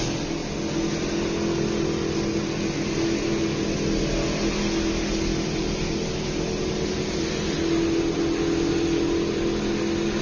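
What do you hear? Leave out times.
Steady engine drone with road noise, heard from inside a car cabin while the car is towed at low speed behind a motorcycle cart.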